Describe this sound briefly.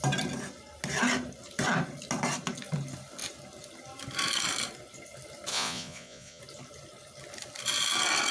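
A metal fork-turner scraping and tapping against the sides and bottom of a metal pan as a thick milk and chhena mixture for kalakand is stirred over the flame, with the mixture faintly sizzling and bubbling.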